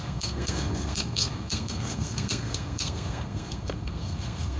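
Metal-tipped knitting needles clicking faintly against each other as stitches of super chunky yarn are knitted off, a quick irregular run of light clicks that thins out after about three seconds.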